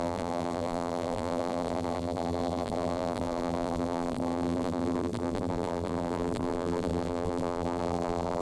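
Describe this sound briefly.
A motorcycle engine running on the move, with a steady hum of wind and road noise.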